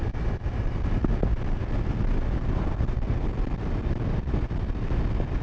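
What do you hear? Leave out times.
Motorcycle riding at road speed: heavy wind noise on the microphone over the engine's steady drone.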